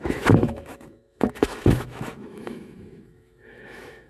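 A few sharp metallic knocks and clatters from a ratchet and Allen-bit extension being worked off the front differential's loosened fill plug: one about half a second in and a quick cluster around one and a half to two seconds in, then faint rustling.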